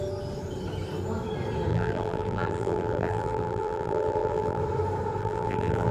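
Metro train running, heard from inside the carriage: a steady rumble with a held whine from the drive motors.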